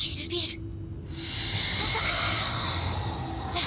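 Anime film soundtrack playing at moderate level: soft Japanese character dialogue, with a steady hissing effect through the middle.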